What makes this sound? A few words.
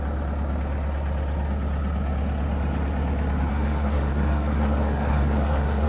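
skid steer engine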